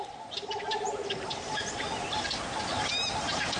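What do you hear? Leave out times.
Forest ambience of many birds chirping and calling, fading in from silence.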